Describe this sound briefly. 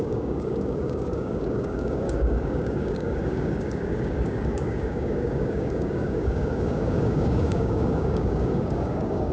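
Storm ambience: a steady low rumble of wind.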